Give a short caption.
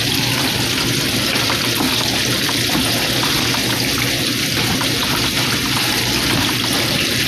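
Fish frying in hot oil: a steady sizzle with scattered small crackles.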